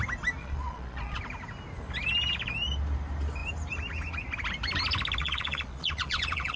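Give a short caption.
Domestic canaries singing: long phrases of fast trills and repeated rising chirps, broken by short pauses.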